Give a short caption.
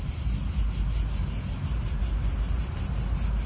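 Crickets trilling in a steady, high, continuous chorus over a low background rumble.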